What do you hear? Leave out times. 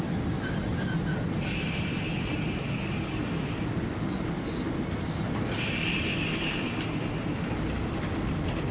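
Old streetcar running on street track, heard from inside the driver's cab: a steady low rumble of wheels and running gear.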